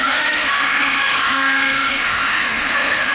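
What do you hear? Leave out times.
Several radio-controlled racing boats with 26 cc two-stroke petrol engines running hard around the course, a high engine whine that rises and falls in pitch as the boats pass and turn.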